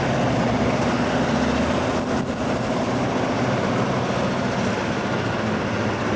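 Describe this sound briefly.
Freight train of loaded limestone hopper cars on the Duluth, Missabe and Iron Range Railway rolling past, a steady rumble of steel wheels on rail.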